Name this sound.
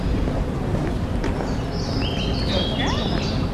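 bird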